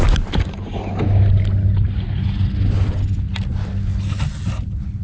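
Baitcasting rod and reel cast: two sharp knocks at the start, then the reel's spool whirring as line pays out, slowing and dropping in pitch. A steady low hum runs under it throughout.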